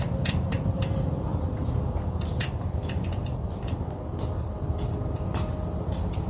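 Scattered, irregular light clicks of a tool working the bolts on the side of an e-bike's handlebar stem as they are tightened, over a faint steady hum.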